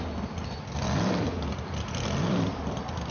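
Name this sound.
car engine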